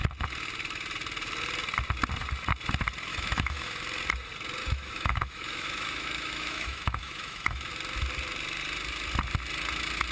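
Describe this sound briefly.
Go-kart engine running at racing speed, heard from the driver's seat, its pitch repeatedly rising and falling as the throttle opens and closes through the corners. Wind buffets the microphone in gusts, with frequent sharp knocks from the chassis.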